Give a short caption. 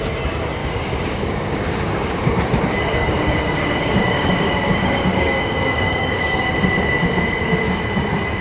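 Southeastern Electrostar electric multiple unit coming out of a tunnel and running into the station, louder as it draws alongside.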